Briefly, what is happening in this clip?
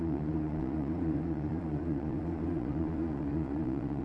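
Airliner cabin noise during the climb after takeoff: the low, steady drone of the engines and rushing air heard from inside the cabin, unchanging throughout.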